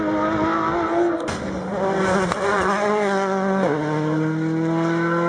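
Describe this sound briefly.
Rally car engine pulling hard up a stage, working up through the gears.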